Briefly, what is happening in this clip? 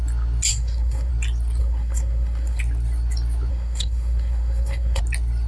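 Close-up eating sounds of people eating by hand.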